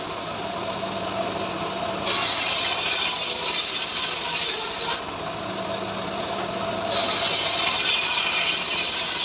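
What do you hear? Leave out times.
A homemade engine-driven circular saw bench (srekel) cutting a mahogany slab into boards.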